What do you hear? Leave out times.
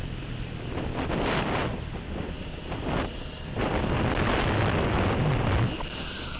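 Wind buffeting the microphone of a moving motorcycle, with the motorcycle's engine running steadily underneath.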